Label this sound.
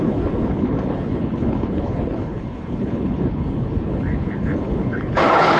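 truck engine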